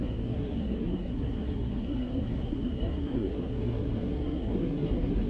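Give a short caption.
Airbus A380's Rolls-Royce Trent 900 engines spooling up for the takeoff roll, heard from inside the cockpit. A steady low rumble carries a thin high whine that climbs slowly.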